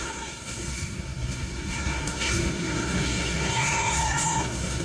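Calico cat meowing three times: a call trailing off at the start, a short meow about two seconds in, and a longer, slightly falling meow about four seconds in. A steady low hum runs underneath.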